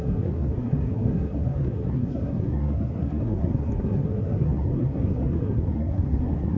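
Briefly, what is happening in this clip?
Cabin noise of an Airbus A319 taxiing, heard from a seat over the wing: a steady rumble under the jet engines' whine.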